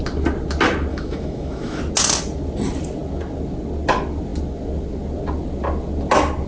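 Screwdriver backing screws out of the back panel of an Onkyo AV receiver's metal case: scattered light clicks and taps, with a few louder knocks.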